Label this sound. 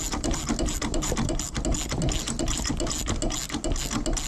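ratchet wrench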